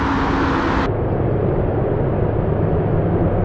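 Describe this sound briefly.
Steady traffic rumble with a low hum.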